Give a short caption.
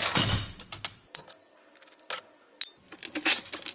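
Pieces of quarter-inch steel flat stock clinking and clanking as they are set against a magnetic square on a steel welding table.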